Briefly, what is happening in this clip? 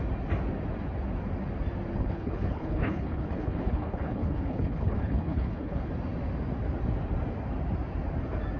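BNSF coal train's gondola cars rolling past, a steady rumble of steel wheels on rail.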